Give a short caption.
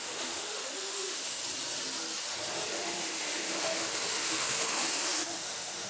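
Non-digital (DC-controlled) model railway locomotives running on track.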